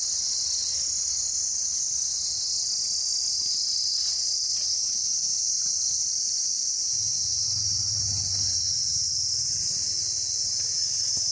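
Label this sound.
insects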